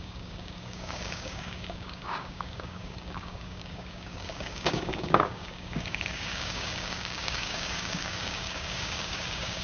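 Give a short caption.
Zucchini and onion frying in oil in a stainless steel skillet.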